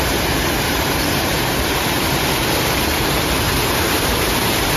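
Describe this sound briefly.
Ocean surf churning and washing over rocks, a continuous rush of water with a deep rumble underneath and no distinct breaks.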